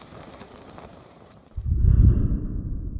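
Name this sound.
gas stove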